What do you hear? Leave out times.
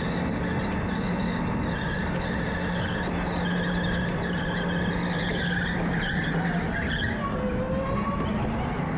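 Electric go-kart's motor whining steadily, its pitch rising and falling with speed. Tyres squeal as the kart slides through tight corners.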